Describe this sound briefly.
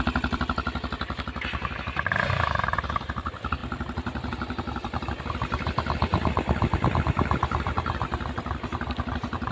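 Bajaj Pulsar 150 motorcycle's single-cylinder engine running through its stock exhaust with a fast, even beat.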